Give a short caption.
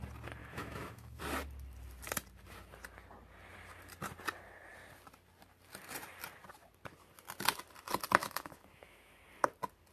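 A coloring pad's plastic packaging and marker clip being handled: crinkling and crackling.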